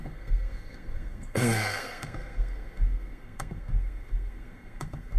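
A few sharp computer mouse clicks while editing a design, and about one and a half seconds in a single breathy sigh with a falling pitch, the loudest sound.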